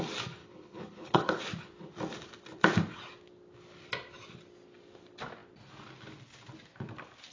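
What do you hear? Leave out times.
Kitchen knife shredding cabbage on a wooden cutting board: quick, irregular knocks of the blade striking the board through the leaves.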